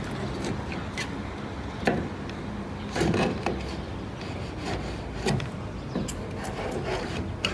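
Light scraping and scattered small clicks of hands and a knife working at a boiler flue pipe, trying to pull a fitted piece loose, with a few sharper scrapes or knocks about two, three and five and a half seconds in.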